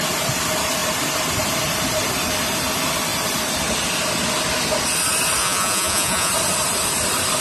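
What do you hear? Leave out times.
Vertical band sawmill running, its blade cutting through timber fed on the carriage.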